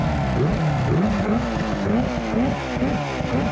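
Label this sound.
outboard motor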